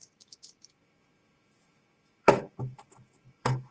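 Small metal parts of a lock cylinder clicking lightly as they are handled, a quick run of ticks in the first second, then two louder sharp knocks about a second apart with a few faint clicks between them.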